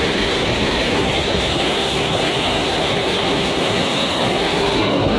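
Diwali anar (flower-pot fountain firework) burning under an upturned steel lota, giving a steady, loud hiss as it jets sparks.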